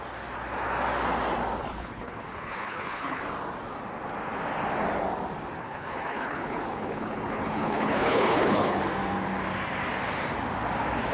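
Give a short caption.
Road traffic passing close by, one vehicle after another, each swelling and fading away with tyre and engine noise.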